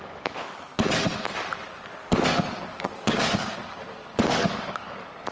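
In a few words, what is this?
firework cake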